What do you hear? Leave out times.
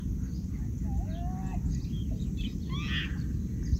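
Outdoor ambience.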